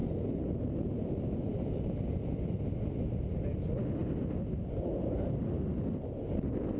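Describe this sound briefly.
Wind rushing steadily over the microphone of a camera carried in paraglider flight, a dense low rush with no breaks.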